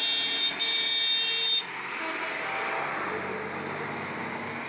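A truck horn gives a long, steady blast with a brief break under a second in, then cuts off after almost two seconds. After that, lorry diesel engines run steadily as the trucks drive by.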